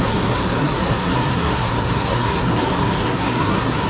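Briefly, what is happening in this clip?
Backhoe loader's diesel engine running steadily.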